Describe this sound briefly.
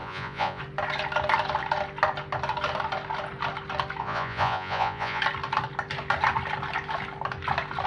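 A whisk stirring and scraping around a stainless-steel saucepan, a rapid, continuous clatter against the metal through a thin liquid of sugar and cocoa being whisked until dissolved for a chocolate sauce. A steady faint hum runs underneath.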